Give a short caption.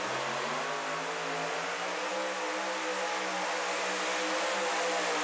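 A large engine running loudly and steadily at raised revs, its pitch drifting slightly up and down.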